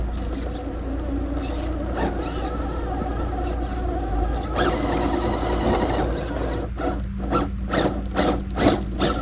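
Redcat Ascent Fusion RC rock crawler's brushless motor and geared drivetrain whining as it crawls, the pitch shifting as the throttle changes. Near the end comes a quick run of sharp clicks and knocks.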